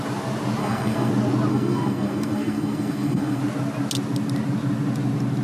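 A car engine idling steadily nearby, with faint voices in the background and a sharp click about four seconds in.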